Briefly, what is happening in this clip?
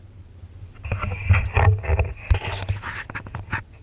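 Handling noise on a GoPro: a run of sharp knocks, scraping and rustling as the camera on its stick bumps and rubs against things.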